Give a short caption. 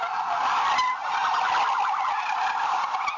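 Several police sirens sounding together as the vehicles pass, loud. A fast-warbling tone runs throughout.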